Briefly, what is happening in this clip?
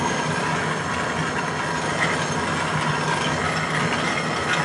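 Jeweller's soldering torch burning steadily with a continuous rush and faint steady tones as it heats a silver piece for pick soldering.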